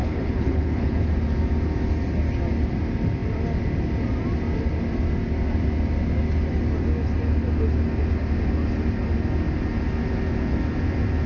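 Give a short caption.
Steady low rumble of an Airbus A380's jet engines and airflow heard inside the cabin during the climb after takeoff, with a few faint steady whining tones above it.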